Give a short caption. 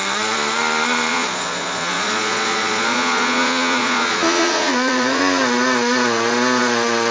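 Husqvarna two-stroke chainsaw at full throttle, cross-cutting a log into slabs. Its engine pitch sags and recovers again and again as the chain bites into the wood.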